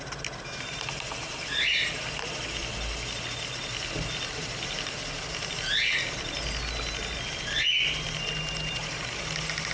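A bird calling three times, short single calls a few seconds apart, the last one the loudest, over a low steady hum.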